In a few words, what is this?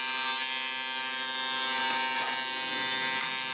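thickness planer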